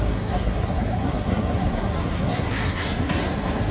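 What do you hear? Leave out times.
Large marine diesel engine of a river ferry, a Mitsubishi rated at 926 hp, running steadily at a loud, even level with a strong low hum.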